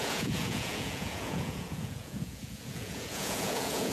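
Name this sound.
ocean waves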